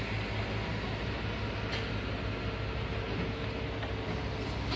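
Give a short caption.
Heavy road-paving machinery, a road roller and an asphalt paver, running steadily with a deep engine drone. A few sharp metallic clanks sound through it.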